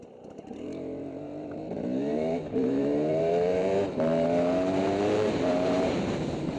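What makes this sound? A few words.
dirt bike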